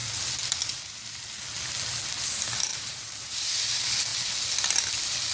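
Hot pot of sweet rice sizzling as milk is ladled over it: a steady hiss with a few faint ticks.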